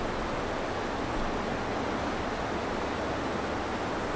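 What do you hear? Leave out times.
River water rushing over falls and rapids: a steady, even rush with no breaks.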